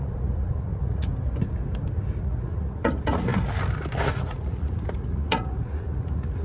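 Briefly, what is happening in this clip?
Handling noises over a steady low outdoor rumble.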